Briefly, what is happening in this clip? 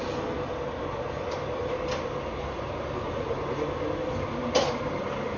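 Hydraulic pump of a radio-controlled scale truck's loader crane whining steadily as the crane and grab work.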